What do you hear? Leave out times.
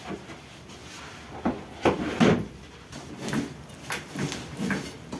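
A few sharp wooden knocks.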